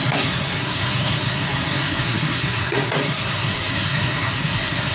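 Hard plastic clicks from the red light-up push-buttons on a baby walker's toy tray being pressed: one click about a third of a second in, then a quick double click about three seconds in, over a steady low hum.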